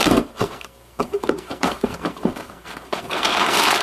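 A blade rasping through the tape on a cardboard box, then a few sharp knocks, then the scraping rustle of the box's cardboard flaps being pulled open.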